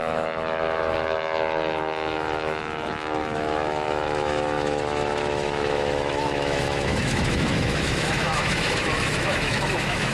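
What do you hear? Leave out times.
Travel Air Type R Mystery Ship's propeller engine droning loudly through a low display pass overhead, its pitch sliding as the aircraft comes and goes.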